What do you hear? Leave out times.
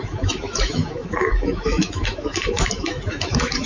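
Kitten suckling on a human earlobe, close to the microphone.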